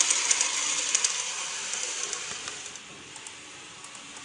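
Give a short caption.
Model electric trains running on layout track: a steady hissing rattle of wheels and motors with small clicks.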